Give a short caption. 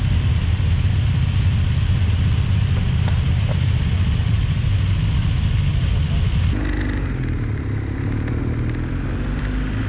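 Motorcycle engine running at a steady idle with a low, even rumble.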